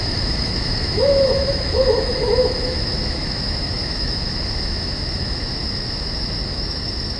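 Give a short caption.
Steady chorus of night insects calling over the woods.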